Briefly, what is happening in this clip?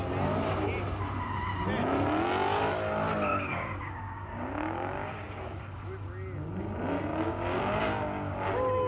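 Muscle cars doing donuts: engines rev up and down over and over, with tires screeching as they break loose on the asphalt. Crowd voices are mixed in.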